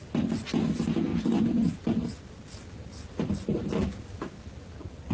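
Scissors cutting through a paper pattern: a run of short snips, about three a second, thinning out after about four seconds.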